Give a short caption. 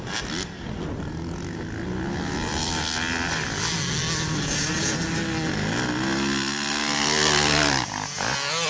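Several motocross dirt bikes racing around a dirt track, their engines revving up and dropping back as the riders work the throttle and shift through jumps and corners.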